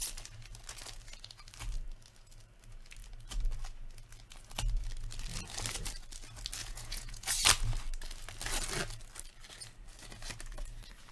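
Wrapper of an Upper Deck SP Game Used hockey card pack being torn open and crinkled by hand in irregular rustling bursts, loudest about seven and a half seconds in.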